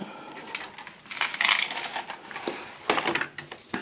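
A few light knocks and clatters of hard objects being handled, with a short scraping rustle about a second in.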